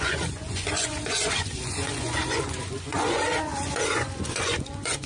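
A metal ladle stirring and scraping pork pieces frying in oil in a large metal wok, with steady sizzling. Sharp clinks of the ladle against the wok come several times, mostly in the second half.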